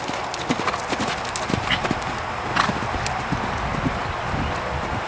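A grey horse cantering on sand arena footing, its hoofbeats a repeated run of dull thuds.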